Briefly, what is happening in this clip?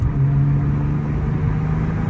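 Audi B5 S4's 2.7-litre twin-turbo V6 accelerating hard, heard from inside the cabin, its note rising in pitch through successive pulls.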